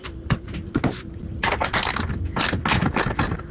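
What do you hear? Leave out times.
Hand ratchet wrench clicking in quick runs as the Jeep Gladiator's hardtop bolts are loosened.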